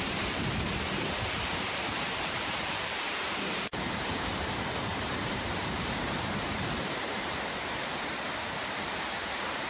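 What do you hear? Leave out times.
Waterfall and a swollen, muddy river in flood rushing steadily, a constant broad water noise, with a few brief low bumps.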